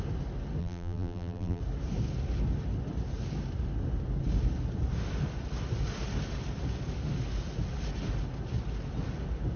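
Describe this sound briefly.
Hurricane-force eyewall wind of Hurricane Ian, near 145 mph, with wind-driven rain, blasting the microphone in a continuous heavy rush that swells and eases in gusts.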